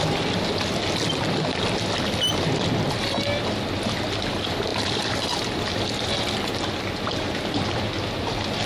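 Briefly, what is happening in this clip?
Steady rushing roar of the Rhine Falls, a large waterfall, heard from across the plunge basin.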